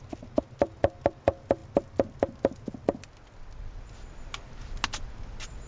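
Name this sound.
knife chopping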